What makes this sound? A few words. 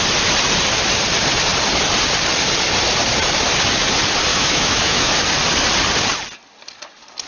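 spray can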